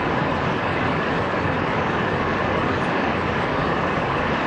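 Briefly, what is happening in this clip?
Steady rushing of river water flowing below a footbridge, an even noise that does not change.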